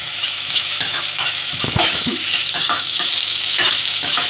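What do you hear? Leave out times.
Chopped onions sizzling in hot oil in a kadai while a spatula stirs and scrapes them.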